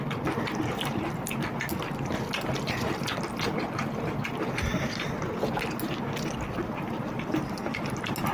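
Hands mixing and squeezing soaked water rice (pakhala bhata), a steady run of small wet clicks and squelches.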